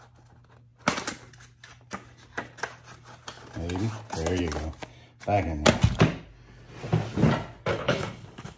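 Objects being handled: cardboard boxes and items picked up, moved and set down, with a knock about half a second in, then scattered clicks and small knocks. A man's voice murmurs in the second half.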